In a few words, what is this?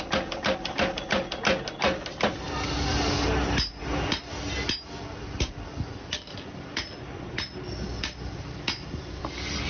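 power hammer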